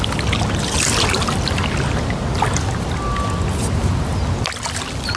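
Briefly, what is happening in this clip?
Kayak paddle strokes, the blade splashing and dripping in creek water, with a few sharper knocks, over a steady low rumble.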